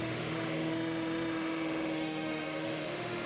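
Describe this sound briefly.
Chevrolet square-body pickup's engine running hard at high revs under heavy load as it pulls a weight-transfer sled across dirt.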